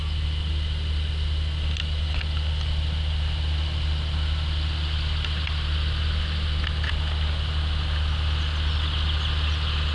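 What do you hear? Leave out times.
John Deere tractor's diesel engine running steadily under working load, a constant low drone with a high whine over it, and a scattering of sharp clicks.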